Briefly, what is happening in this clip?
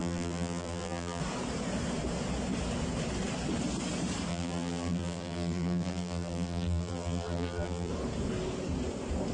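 Log flume lift hill conveyor carrying the boat up the incline: a steady mechanical hum with a fast, even rattle of the belt and rollers.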